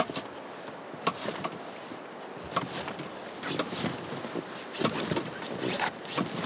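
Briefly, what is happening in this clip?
River water flowing and lapping around an inflatable boat.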